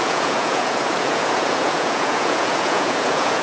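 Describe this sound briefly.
River rapids: fast, high water rushing and churning over rocks in a steady, unbroken roar of white water.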